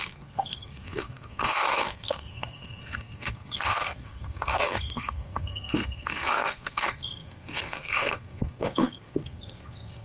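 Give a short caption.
Dry coconut husk fibre crunching and scraping in irregular bursts as husked coconuts are handled and pulled at by hand.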